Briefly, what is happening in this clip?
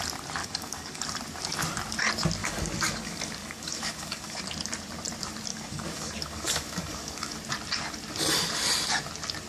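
German Shepherd puppies eating kibble from a stainless-steel pan: many small, irregular wet smacks and clicks of mouths and food.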